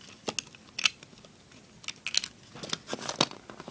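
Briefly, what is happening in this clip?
Irregular clicks and rattles of plastic Lego bricks as hands handle and reset a rubber-band-powered Lego cannon.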